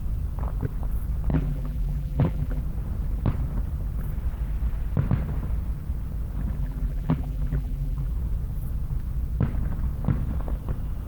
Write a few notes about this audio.
A distant fireworks display echoes across the shallow valley towards the Severn. A bird flies through the garden. Recorded with a MixPre 6 II and 2 Sennheiser MKH 8020s propped up on a kitchen chair under the roof of the pergola for protection.